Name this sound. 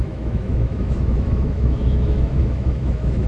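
car interior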